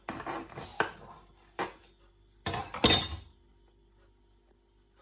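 Kitchen knife cutting through a sponge cake and scraping and clicking against the plate beneath it: a few sharp clicks, then a louder clatter about three seconds in, after which the sounds stop.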